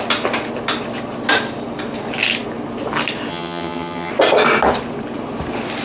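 Dishes and cutlery clinking at a meal table, scattered light clicks with a louder clatter of several knocks about four seconds in.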